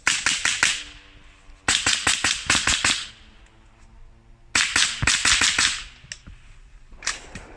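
A .22 rimfire minirifle fired semi-automatically in three quick strings of several sharp, light cracks each, about a second apart from string to string.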